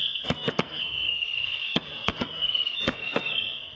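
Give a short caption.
Brothers Pyrotechnics Grand Slam firework firing.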